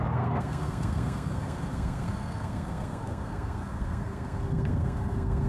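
A loud rushing noise cuts off about half a second in. After it, the Jeep Wrangler TJ's engine runs at low speed as it crawls over a rutted dirt trail, a low rumble with a faint steady whine that comes in halfway through.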